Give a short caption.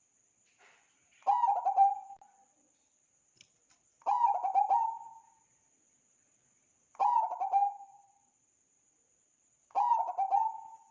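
Zebra dove (perkutut) cooing.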